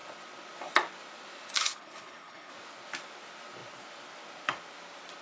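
Scattered light knocks and taps of a soap loaf and bars being handled on a tabletop and against a wooden loaf mold, about six in all, the loudest about a second in and another near the end. Under them runs a steady hum from an air conditioner.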